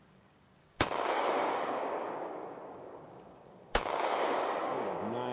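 Two shots from a Stoeger STR-9C 9mm compact pistol, about three seconds apart. Each shot is followed by a long echo that slowly dies away, with a faint clang from a steel target.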